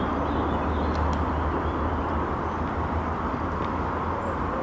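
Steady outdoor background noise with a constant low rumble, and a few faint ticks about a second in and again near the end.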